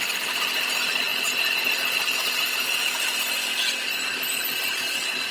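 Hand-held turning chisel cutting a spinning wooden workpiece on a wood lathe: a steady scraping hiss of wood being shaved, with a constant high tone running under it.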